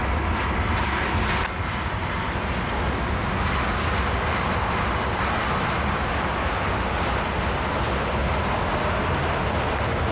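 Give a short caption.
Freight cars rolling past: boxcars, tank cars and autoracks, a steady rumble of steel wheels on rail.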